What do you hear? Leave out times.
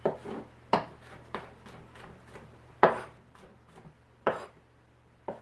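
Chef's knife slicing brown mushrooms on a cutting board: about ten sharp, unevenly spaced knocks of the blade hitting the board, with softer cutting and scraping between them.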